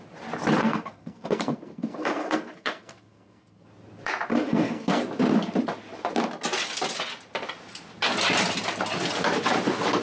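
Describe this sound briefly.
Rummaging through boxes of old fishing gear: irregular clatter, knocks and rustling as plastic tackle boxes, rods and other tackle are shifted and searched.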